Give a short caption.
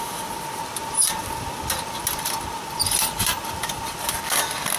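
Thin hinged metal panels of an Element 2.2 wood-burning stove clicking and clinking as they are handled and folded flat, with scattered scrapes and a paper towel rustling as it wipes them. The sound is a sparse string of sharp clicks with a few longer rustling stretches.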